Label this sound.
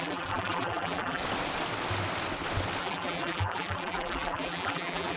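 stream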